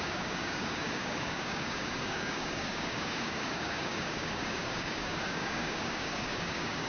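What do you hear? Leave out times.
Steady rush of a low waterfall and the whitewater rapids churning below it.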